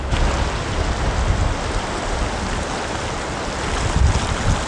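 Fast, shallow river current rushing over rocks, a steady rush of water, with a few low bumps on the microphone about four seconds in.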